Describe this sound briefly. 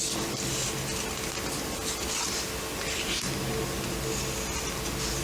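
Paper postcards being handled and slid over one another.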